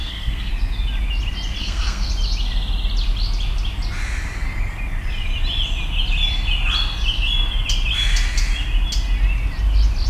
Maribor Studenski forest ambience. cars everwhere.
(SD702 DPA4060)